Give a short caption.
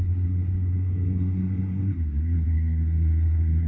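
Road vehicle's engine running steadily at cruising speed with road noise.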